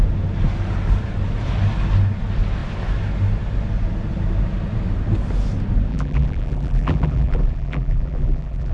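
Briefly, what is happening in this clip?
A car driving on wet streets, heard from inside the cabin: a steady low engine and road rumble with tyre hiss, and scattered light ticks.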